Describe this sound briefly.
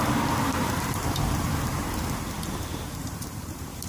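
Kiln-dried kindling burning in a metal bucket fire pit: a steady rush of flame with scattered sharp crackles and pops.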